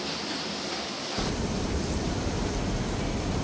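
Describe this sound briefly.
Steady hiss of heavy rain falling.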